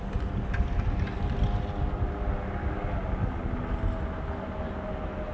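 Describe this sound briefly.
A large engine running steadily.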